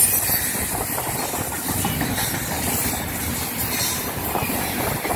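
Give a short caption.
Double-stack container train's well cars rolling past at track speed: a steady rumble of steel wheels on rail with occasional clacks.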